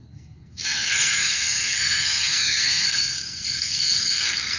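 Pressurised gas hissing loudly out of a camp stove burner as it is screwed onto its fuel canister with the stove valve left open. The hiss starts suddenly about a second in and keeps up steadily, easing slightly partway through.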